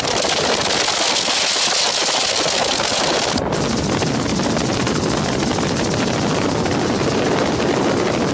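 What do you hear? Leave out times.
Helicopter engine and rotor noise with rushing air, steady and loud, as heard from on board. The sound changes suddenly several times, and in the later part a steady low hum with a couple of held tones stands out.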